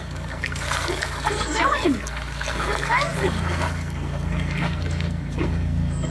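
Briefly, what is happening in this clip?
Pool water splashing and sloshing as a dog paddles and a person moves about in the water, over a steady low hum.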